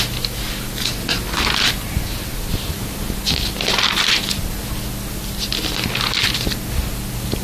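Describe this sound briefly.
Magazine pages being turned one after another, each turn a short, faint rustle of paper, about ten in all.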